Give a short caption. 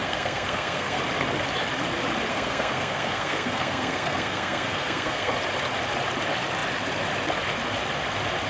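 Steady rushing of shallow river water flowing over the riverbed, with no break or change.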